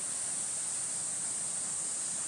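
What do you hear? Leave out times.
Steady high-pitched drone of a summer cicada chorus. The droning band sinks slowly in pitch.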